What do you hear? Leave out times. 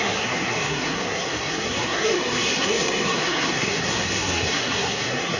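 Freight cars of a Norfolk Southern intermodal train rolling steadily past: continuous steel-wheel-on-rail noise, with thin high wheel squeals now and then.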